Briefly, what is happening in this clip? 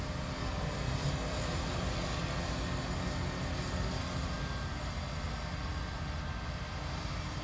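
Diesel excavators at work, a steady engine drone, the nearest being a Cat 335 hydraulic excavator swinging and scooping topsoil.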